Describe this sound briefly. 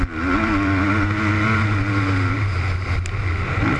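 Motocross bike engine heard close up from on board while racing, its pitch rising and falling again and again as the rider opens and rolls off the throttle through the gears, with brief sharp cuts in power several times.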